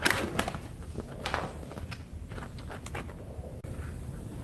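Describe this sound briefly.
Clicks and rustling as a sanding disc is fitted onto a dual-action sander's pad.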